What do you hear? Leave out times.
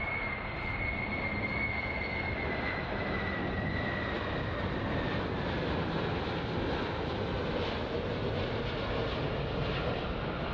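The four General Electric CF6 turbofan engines of a Boeing 747 (the VC-25A) running on a low landing approach.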